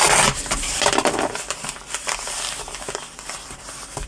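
A knife slitting open a padded mailer: a loud tearing rasp in the first half-second and another about a second in, then fainter crinkling of the envelope's paper and bubble padding as it is pulled open by hand.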